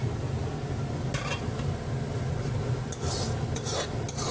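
Steel ladle scraping fried masala out of a metal kadhai into a pressure cooker, in several short metal-on-metal scrapes, most of them in the second half, over a steady low hum.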